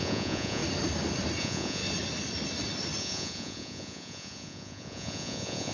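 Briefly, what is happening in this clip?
Freight cars of a passing train rolling by with a steady rumble of steel wheels on rail and high-pitched wheel squeal.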